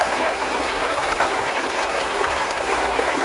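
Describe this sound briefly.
Small brook babbling over rocks in a shallow run, a steady rush of flowing water.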